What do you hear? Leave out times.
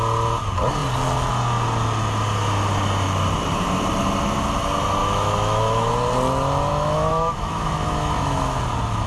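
Triumph Street Triple RS's 765 cc inline-three engine being ridden hard.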